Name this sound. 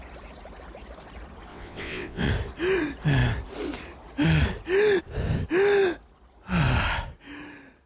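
breathing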